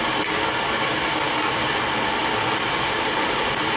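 Steady rushing of a gas stove burner under a large pan of curry. A few light metallic clinks sound about half a second and one and a half seconds in, as fried fish pieces are slid off a steel plate into the aluminium kadai.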